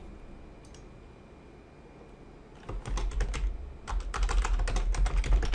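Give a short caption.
Typing on a computer keyboard.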